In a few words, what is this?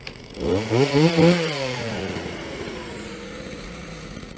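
chainsaw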